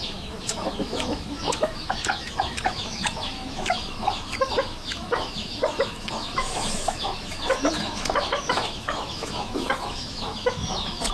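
Chickens clucking, with short low clucks over a steady stream of high, quick, falling chirps.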